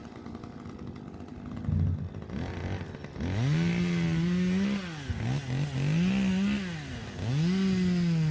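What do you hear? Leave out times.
Two-stroke chainsaw revved hard in about six bursts, each climbing to full speed and dropping back.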